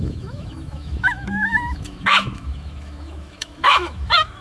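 Dog whining briefly, then giving four short, sharp barks in the second half, the last three in quick succession.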